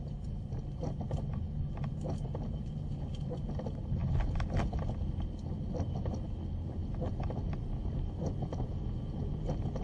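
A vehicle driving through heavy rain, heard from inside: a steady low rumble of road and wind noise with many irregular sharp ticks of rain striking the car.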